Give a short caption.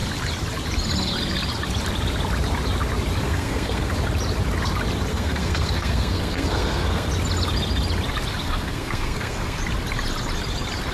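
Forest ambience: a steady rushing hiss with small birds singing short, high repeated phrases throughout.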